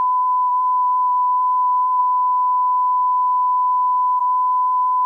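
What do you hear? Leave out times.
A steady, unbroken 1 kHz line-up test tone, a single pure pitch held without change, of the kind recorded at the head of a broadcast tape.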